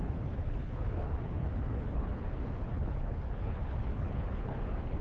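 Steady roar of water pouring over Niagara's Horseshoe Falls, mixed with wind rumbling on the microphone.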